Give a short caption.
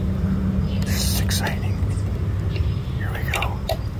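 Soft whispering and breathing close to the microphone over a low handling rumble.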